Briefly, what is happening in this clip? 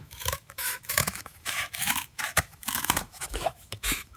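Scissors cutting through corrugated cardboard: a long run of repeated snips.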